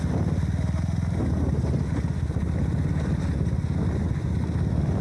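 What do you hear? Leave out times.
Steady wind noise on the microphone from riding on a moving motorcycle, with the motorcycle's engine running beneath it.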